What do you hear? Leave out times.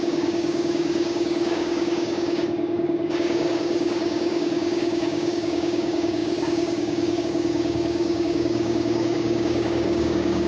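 Compressed-air spray gun hissing as it sprays paint, cutting out briefly several times as the trigger is let go, over a steady pitched machine hum.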